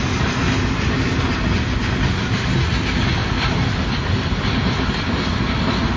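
Freight train cars rolling past: a steady rumble of steel wheels on the rails, with a few faint clicks near the middle.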